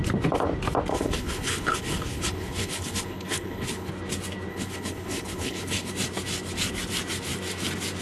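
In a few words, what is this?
rubbing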